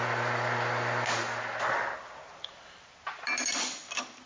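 Metal lathe running with a steady hum, switched off with a click about a second in and spinning down to a stop. Then a quick cluster of sharp metal clinks as the lathe chuck is handled to free the finished aluminium hub.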